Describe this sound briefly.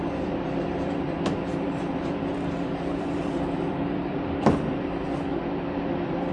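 Box cutter scraping and trimming plastic burrs from the holes drilled in a plastic tote lid, with a handful of sharp plastic clicks and knocks.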